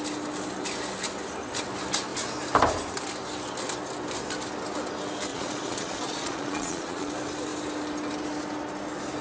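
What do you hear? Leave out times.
Large engine lathe turning a big steel workpiece while the cutting tool takes a cut: a steady machine hum with a low tone, overlaid with a run of metallic ticks and clinks from the chips.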